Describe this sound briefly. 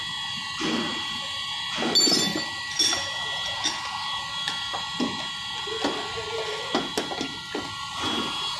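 Electric heat gun blowing steadily with a whine, heating a car bumper to work a dent out without repainting. Several sharp knocks and clicks break in.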